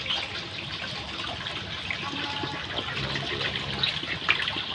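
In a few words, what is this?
poultry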